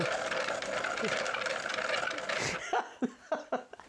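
A hand-cranked continuously variable transmission, made from dog-toy balls and a ring in a plastic frame, running with a steady whirring rattle of fine clicks. It stops abruptly a little under three seconds in, and a man's laughter follows.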